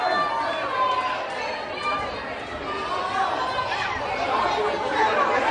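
Many people talking at once in a large hall: overlapping, indistinct crowd chatter with no single voice standing out.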